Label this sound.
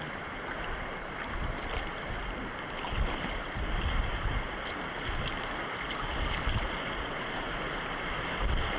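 river water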